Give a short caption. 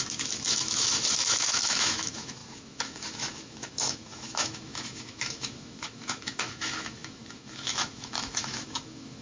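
Clear plastic wrapping being crumpled by hand, with scattered small taps and clicks of packaging being handled.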